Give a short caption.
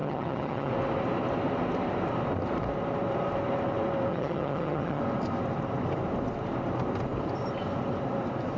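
A car's engine and road noise heard from inside the cabin while driving slowly: a steady hum with a thin whine running through it and a few faint clicks.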